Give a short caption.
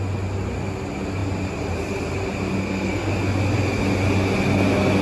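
E235 series Yokosuka Line electric train pulling out of the station: its inverter-driven traction motors give whining tones that rise in pitch as it gathers speed, over the rumble of the wheels on the rails.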